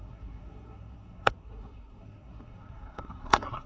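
Steady low rumble on a GoPro action camera's microphone at a cricket pitch. A sharp knock comes about one and a half seconds in, and a louder knock near the end is followed by a few lighter ones.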